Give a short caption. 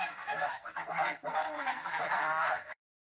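Several domestic geese honking and chattering in a dense, overlapping run of calls.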